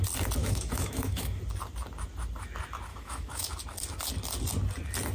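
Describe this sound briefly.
Two baby rabbits nibbling cabbage leaves: faint, quick crunching and tearing clicks of small bites.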